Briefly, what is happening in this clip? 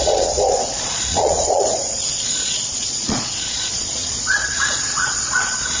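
Evening countryside chorus: a steady high insect trill, with three groups of short repeated animal calls breaking through over it.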